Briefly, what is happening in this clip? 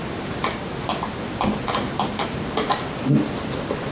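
A single-hole punch being worked on a thin clear plastic cup: a scatter of small clicks and crackles.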